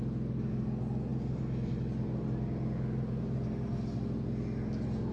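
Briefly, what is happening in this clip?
A steady low mechanical hum made of several fixed tones.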